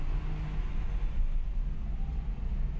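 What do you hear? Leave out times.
A BMW's engine and road noise heard from inside its cabin at track speed: a heavy, steady low rumble with the engine note stepping up and down.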